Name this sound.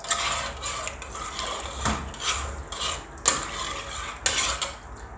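spoon stirring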